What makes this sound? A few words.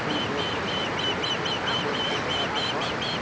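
warning signal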